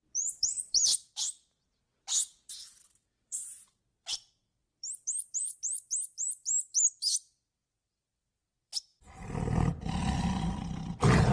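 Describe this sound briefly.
Short runs of high, quick chirping calls.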